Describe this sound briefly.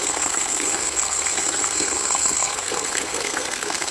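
Small waterfall: water spilling steadily over a stone ledge and splashing onto the rocks below, with a high-pitched, evenly pulsing sound running alongside.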